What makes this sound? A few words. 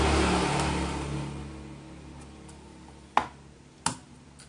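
multimeter probes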